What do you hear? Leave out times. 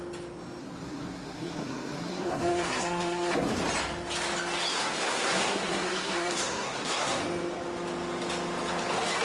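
Scrap metal clattering, crashing and scraping as tangled wire scrap is dropped from a hydraulic grab and handled in a scrap press, over the steady hum of hydraulic machinery.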